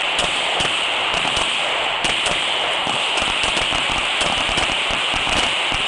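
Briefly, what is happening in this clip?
Several handguns firing rapidly at once along a firing line, the shots overlapping into a loud, near-continuous crackle of gunfire.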